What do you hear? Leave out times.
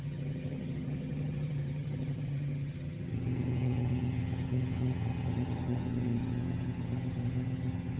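BMW N54 3.0-litre twin-turbo inline-six running steadily, its note shifting a few times.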